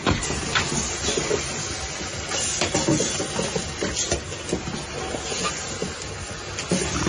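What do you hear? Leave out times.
Chopped tomatoes added to a metal pot over a wood fire and stirred with a wooden spoon: scattered knocks and scrapes of the spoon against the pot.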